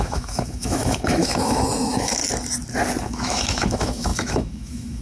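Silicone mold being flexed to release cured resin cabochons: soft crackling, peeling and small clicks as the resin pulls free of the silicone, dying away about four and a half seconds in.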